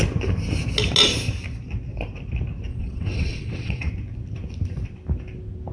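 A metal spoon clinking on dishware, loudest with one sharp clink about half a second in, followed by faint eating sounds as a mouthful of cabbage soup is chewed.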